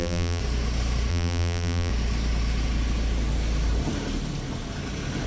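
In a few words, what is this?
vehicle engine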